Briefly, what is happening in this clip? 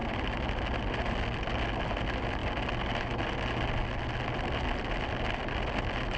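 Steady cabin road noise of a 2008 Ford Crown Victoria Police Interceptor driving at speed on a wet highway: tyres hissing on the wet pavement under engine and wind noise.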